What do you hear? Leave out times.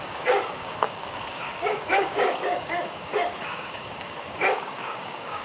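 Dog barking on and off, single barks and quick runs of barks at irregular intervals, over a faint steady hiss.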